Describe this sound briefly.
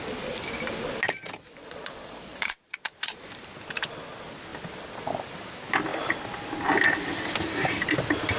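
Scattered small metal clicks and rattles from handling a Master Lock padlock, its brass key and a lock pick.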